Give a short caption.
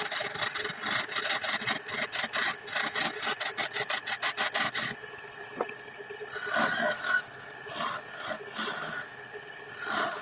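A wood lathe runs with a steady hum while a hand tool is worked against the spinning wooden lamp base, giving bouts of rasping scrapes.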